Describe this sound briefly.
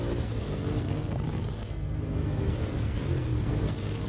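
2001 Suzuki SV650's 90-degree V-twin accelerating hard through the gears.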